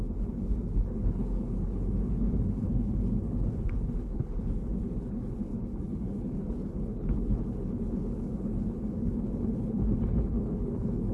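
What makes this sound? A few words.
car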